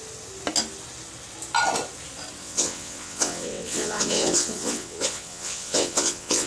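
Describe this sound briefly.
Sliced onions frying in hot oil in a metal kadhai with a steady sizzle, stirred with a metal spatula that scrapes and clinks irregularly against the pan.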